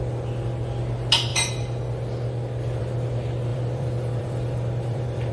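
A stirring utensil clinks twice against the stainless steel pan about one and a half seconds in while a chunky cream sauce is stirred, over a steady low hum.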